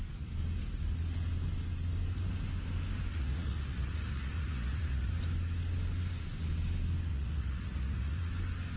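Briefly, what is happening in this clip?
Steady low engine drone and road rumble heard inside a car's cabin, holding an even pitch throughout.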